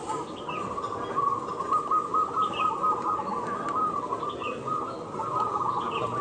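Many caged zebra doves (perkutut) cooing at once in a dense, continuous chorus. Four short falling chirps from another bird sound above it, about two seconds apart.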